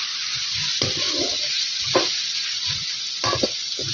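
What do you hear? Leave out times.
Chopped onion and garlic sizzling in hot oil in a karahi while a slotted steel spatula stirs and scrapes the pan.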